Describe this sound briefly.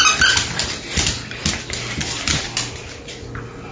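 Small Yorkshire terrier's claws clicking and pattering on a hard wood-look floor as it scrambles after a toy.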